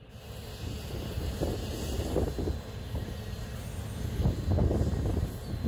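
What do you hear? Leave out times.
Canadian Pacific 2816, a 4-6-4 Hudson steam locomotive, and its train running past.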